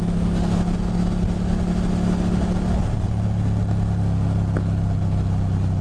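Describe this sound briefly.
Ducati Monster 620's air-cooled L-twin engine running steadily at cruising speed, heard from the rider's seat.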